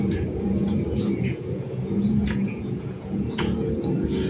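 Small birds chirping, a string of short quick calls, over a steady low hum, with a few faint sharp clicks.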